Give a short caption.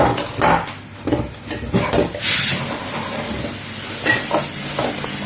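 A knife prying plastic parts out of a brass water-meter body, giving scattered sharp clicks, clinks and scrapes of metal on plastic and brass. The clicks come in clusters.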